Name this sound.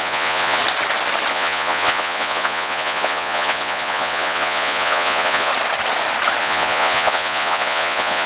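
rain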